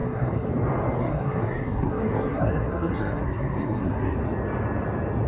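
Twin-engine jet airliner passing high overhead: a steady low rumble of its engines, with a few faint bird chirps.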